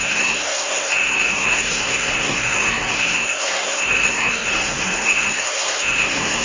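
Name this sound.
angle grinder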